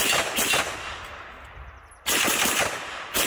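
Rapid gunfire: three quick strings of sharp shots, near the start, about two seconds in and near the end, each trailing off in a long echo.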